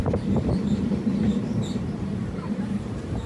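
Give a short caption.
Passenger train running, heard from aboard: a steady low rumble of wheels on the track.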